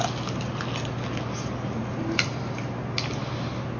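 Close-up chewing of crispy fried chicken: a few short crunches and wet mouth clicks, spaced irregularly, over a steady low hum.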